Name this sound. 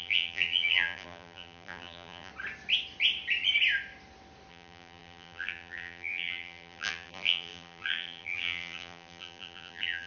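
bulbul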